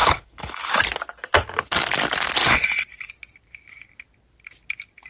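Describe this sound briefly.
A cardboard toy box being opened and handled.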